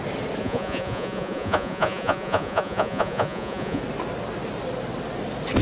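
Table tennis ball clicking against bats and table, a quick run of about eight sharp clicks, over steady arena background noise. The hall noise rises sharply near the end.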